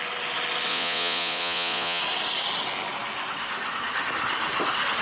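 Model Roco X2800 railcar's LokSound decoder playing its diesel railcar engine sound, running steadily, with the hiss and rattle of model train wheels on the track. The rattle grows louder over the last couple of seconds.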